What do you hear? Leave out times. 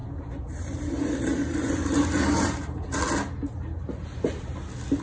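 Masking tape and paper being peeled off a freshly painted motorcycle fender.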